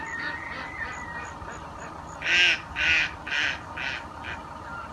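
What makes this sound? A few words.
bird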